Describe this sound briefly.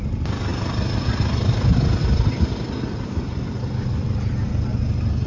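Car engine and road noise heard from inside the moving car's cabin: a steady low rumble.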